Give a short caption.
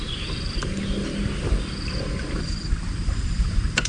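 Outdoor ambience: a steady high insect buzz over a low rumble.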